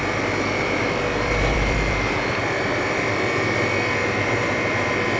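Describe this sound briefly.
Phone-screen LCD freezer machine's refrigeration unit running.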